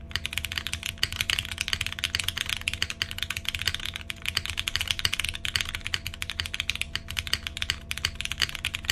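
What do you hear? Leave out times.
Custom TKL mechanical keyboard with Cherry MX Hyperglide Black linear switches, an aluminium plate, o-ring mount, copper bottom and GMK keycaps.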